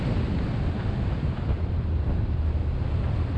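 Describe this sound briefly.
Honda S2000 on the move: steady wind and tyre rush with a low engine hum underneath.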